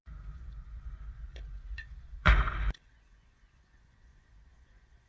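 Wind buffeting the microphone in a low rumble, rising to a loud rushing burst about two and a half seconds in that cuts off abruptly. Then a quieter outdoor background with a couple of sharp knocks.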